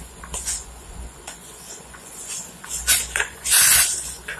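A spoon stirring vermicelli as it boils in water in a steel pan: a few short swishes and scrapes, the loudest just before the end.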